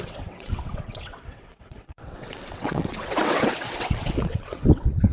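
Wind buffeting the microphone over water sounds from an inflatable kayak. About three seconds in comes a splash as a snorkeler slides over the kayak's side into the water.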